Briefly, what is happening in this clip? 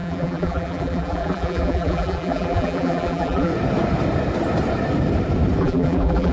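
Two British Rail Class 25 diesel locomotives working together at the head of the train, their engines under power as it pulls away, heard from an open carriage window along with the carriage running over the rails.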